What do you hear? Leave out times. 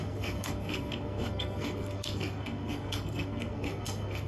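Close-miked mouth sounds of a person eating rice and mutter paneer by hand: wet chewing with many small clicks and crunchy bites, some of them raw onion. A steady low hum runs underneath.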